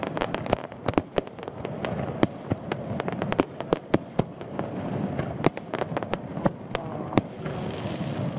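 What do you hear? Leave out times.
Fireworks display.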